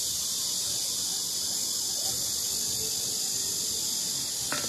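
Steady high-pitched insect chorus. Near the end a short sharp snap as a green chilli is pinched off the plant.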